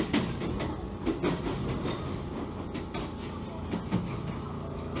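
Passenger train running, heard from inside the car: a steady rumble of wheels on rail with irregular sharp clacks from rail joints, two strong ones right at the start.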